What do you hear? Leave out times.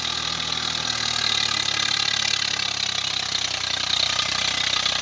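Swaraj 744 FE tractor's three-cylinder diesel engine running steadily under load while its rotavator churns wet soil. The engine note eases and picks up again a few times.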